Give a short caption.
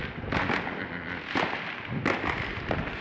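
Fireworks and firecrackers going off all around.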